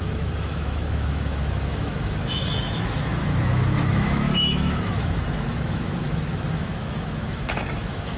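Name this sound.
traffic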